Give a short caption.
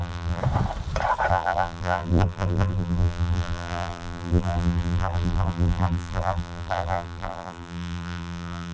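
A spatula stirring and scraping eggs and sausage in a frying pan, with the food sizzling.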